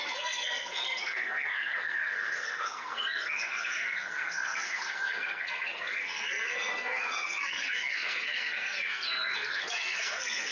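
White-rumped shamas singing continuously, several birds at once, in a dense overlapping chorus of rapid whistles, trills and harsh chattering notes.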